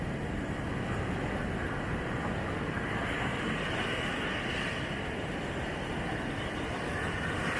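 Rough sea surf on a beach: waves breaking and foam washing up the sand in a continuous rushing noise, over a low rumble of wind. The rush swells about two and a half seconds in, and a nearer wave breaks loudest at the very end.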